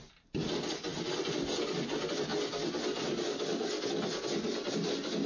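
Stainless steel wire brush scrubbing back and forth over the varnished wood of a canoe hull in quick, even strokes, starting just under half a second in. The brush is lifting loose, flaking varnish out of fine cracks in the weathered grain before revarnishing.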